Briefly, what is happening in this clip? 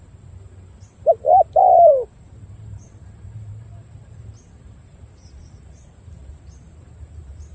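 Spotted dove cooing.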